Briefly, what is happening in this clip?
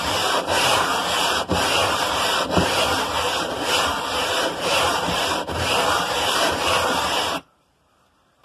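The cast deck of a Briggs & Stratton 5 hp flathead engine block is rubbed stroke after stroke on sticky-backed sandpaper over a flat board, making a continuous gritty rasp. The deck is being lapped flat to true it for the head.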